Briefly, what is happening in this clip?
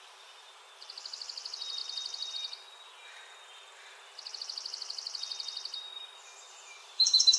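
A small streaked songbird singing.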